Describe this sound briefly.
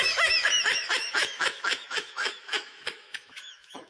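High-pitched laughter in rapid, rhythmic pulses, coming in three runs.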